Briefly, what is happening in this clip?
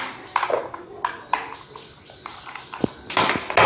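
Plastic clicks and knocks from handling a toy remote control: its battery cover snapped shut and the remote turned over and set down on a tabletop.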